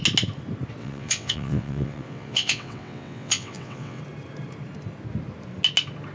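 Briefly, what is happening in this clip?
Wooden mallet striking a steel chisel cutting into the trunk wood of a mini banyan (ficus) bonsai.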